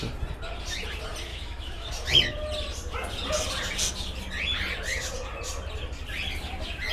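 Cockatiels chirping in a cage, short rising-and-falling calls repeated every second or so, with wings flapping.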